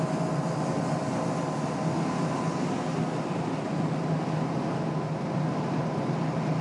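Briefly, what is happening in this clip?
Royal Enfield Classic 350's single-cylinder engine running steadily at highway speed, under a constant rush of wind and road noise while it overtakes a tanker truck on a wet road.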